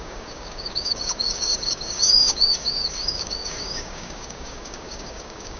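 A small bird singing a run of quick, arching high chirps, about four a second, for roughly three seconds, over a steady hiss.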